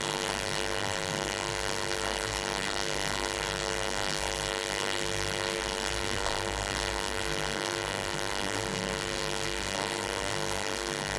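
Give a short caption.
Steady electrical mains hum in the recording, with a few faint, short ticks of chalk tapping on a blackboard as a diagram is drawn.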